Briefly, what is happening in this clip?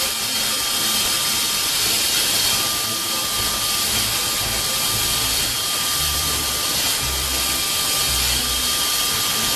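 CNC milling machine's end mill cutting an aluminum plate, heard as a steady hiss from the nozzle blowing at the cutter over a steady high cutting whine.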